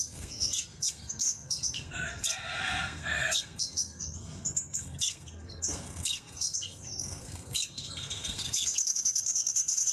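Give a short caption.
Male crimson sunbird singing: a clear, high-pitched, nearly unbroken chatter of rapid trills and chirps.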